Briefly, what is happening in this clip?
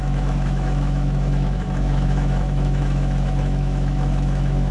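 Diesel engine of a Cat 289D3 compact track loader running steadily at working revs, a continuous low drone.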